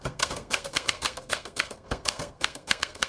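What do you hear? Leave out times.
Smith-Corona Silent-Super manual typewriter being typed on at a quick pace: a rapid run of typebar strikes against the platen, with a few short pauses.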